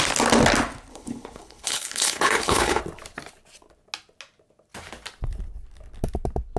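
Thin plastic foil bag crinkling loudly as it is torn open and pulled apart, in two bursts. From about five seconds in, its contents of small packets and plastic eggs tumble onto the table with a quick run of knocks.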